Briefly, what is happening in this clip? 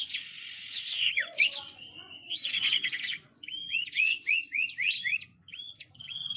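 Bar-winged prinia (ciblek) singing vigorously: rapid runs of sharp, high chirps and trills, broken several times by long, held whistled notes.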